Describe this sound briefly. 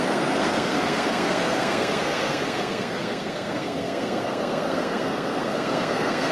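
Ocean surf breaking and washing up a sandy beach.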